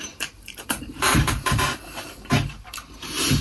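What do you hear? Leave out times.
Small takeaway fork prodding and scraping in a cardboard kebab box of meat and salad.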